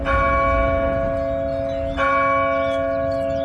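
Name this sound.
bell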